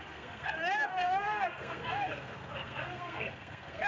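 Voices calling out loudly over a tractor engine running steadily.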